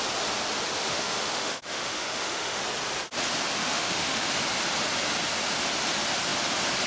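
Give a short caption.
Steady, loud rush of a mountain torrent and waterfall, broken by four brief dropouts.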